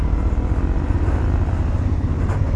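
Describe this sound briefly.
Honda Africa Twin's parallel-twin engine running steadily under way on a dirt track, with other motorcycles close by.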